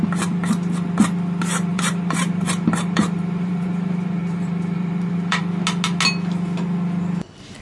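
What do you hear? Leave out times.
Chopped chilies, garlic and coriander root being scraped off a wooden chopping board into a ceramic bowl.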